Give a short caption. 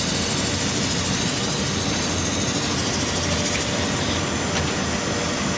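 Automatic notebook-sewing machine running, its industrial sewing heads stitching the spines of ruled paper sheets fed along a conveyor: a steady, dense mechanical noise.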